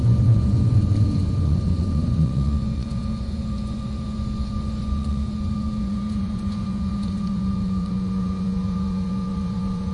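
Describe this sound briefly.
Cabin noise of a Bombardier CRJ-900 rolling out after landing: steady hum from its rear-mounted jet engines.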